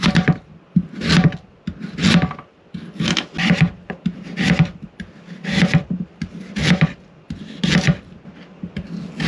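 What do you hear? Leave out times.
Hand food preparation in a small kitchen.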